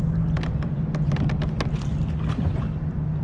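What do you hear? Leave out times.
A steady low motor hum runs throughout, with scattered small clicks.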